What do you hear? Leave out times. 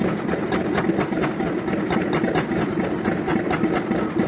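Liebherr LRH 100 pile-driving rig working, a steady, dense mechanical clatter that holds without a break.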